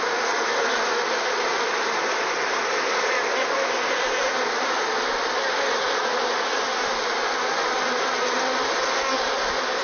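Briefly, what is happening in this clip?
A honeybee swarm buzzing steadily as it moves into its new hive through the entrance.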